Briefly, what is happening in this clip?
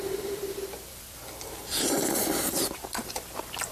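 Close-miked eating of chewy beef tripe hot pot.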